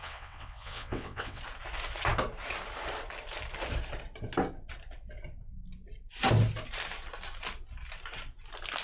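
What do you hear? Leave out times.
Foil wrappers of baseball card packs crinkling and tearing as they are handled and opened by hand.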